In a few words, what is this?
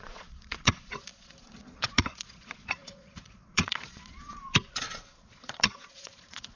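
impacts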